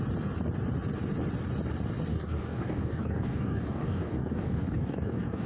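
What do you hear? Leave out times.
Wind buffeting the microphone of a moving vehicle.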